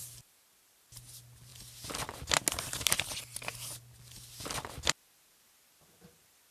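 Paper envelope being torn open by hand: a brief rustle at the start, then about four seconds of ragged ripping and crinkling paper that stops abruptly, followed by a couple of faint paper rustles.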